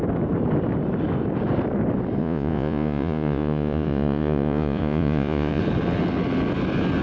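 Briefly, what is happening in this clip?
Two-stroke enduro dirt bike engine running hard up a steep rocky climb.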